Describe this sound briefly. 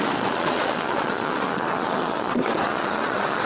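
Steady rushing wash of surf on a beach.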